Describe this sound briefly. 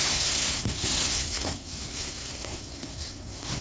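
Rustling and crinkling of grass, moss and dry leaves as a hand parts the ground cover around a cep and takes hold of its stem.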